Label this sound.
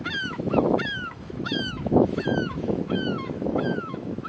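gull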